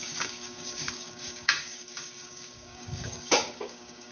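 Eating utensils clinking and scraping against a plate, with two sharper clinks, one near the middle and one about three-quarters of the way through.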